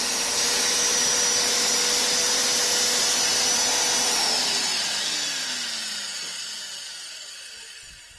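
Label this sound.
magnetic drill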